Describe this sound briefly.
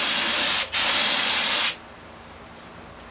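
Compressed-air paint spray gun spraying clear coat onto car wheels: a steady hiss in passes, each broken by a brief gap as the trigger is let off.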